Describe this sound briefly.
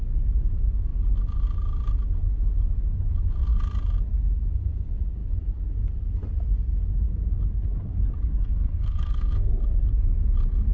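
Steady low rumble of a car driving slowly on a paved road, heard from inside the cabin: engine and tyre noise.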